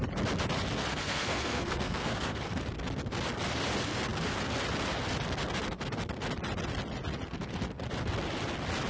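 Strong sandstorm wind gusting over a phone microphone: a loud, continuous rush with deep, uneven buffeting.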